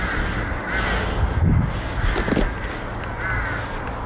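Electric mountainboard rolling over a dirt forest trail: a steady low rumble of the wheels and wind on the camera, with sharp knocks about halfway through as the board goes over bumps. A bird's short harsh calls repeat about once a second near the start and again near the end.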